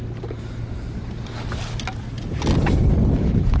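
Wind rumbling on the microphone over a low, steady hum, growing louder about three seconds in.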